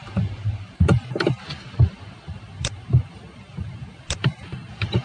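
Irregular clicking keystrokes on a computer keyboard, with a few louder sharp clicks.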